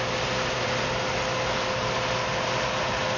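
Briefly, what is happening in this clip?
John Deere 1177 combine harvester running steadily as it cuts and threshes barley: a constant mechanical drone with a few faint steady tones over a dense rushing noise.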